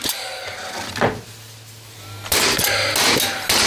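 Paslode Impulse cordless framing nailer firing nails into 2x4 framing: a few lighter knocks, then three loud sharp shots in the last second and a half, with a low steady hum between.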